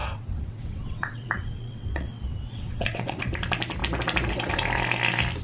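Air blown by mouth through the slime in a slime bubble blower toy, gurgling and popping through the slime as a rapid crackling flutter for about two and a half seconds, starting about two and a half seconds in. A few small clicks and a faint thin whistle come before it. The air is escaping without forming a bubble.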